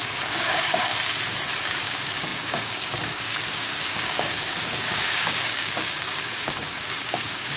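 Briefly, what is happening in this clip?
Chopped onions and ginger-garlic paste sizzling in hot oil in a non-stick wok while a wooden spoon stirs them. Scattered light taps and scrapes of the spoon against the pan sound over a steady frying hiss.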